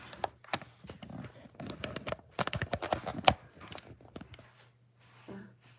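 Handling noise as the camera is adjusted close to the microphone: a run of quick clicks, taps and rustles, thickest and loudest around three seconds in, then a few scattered ticks.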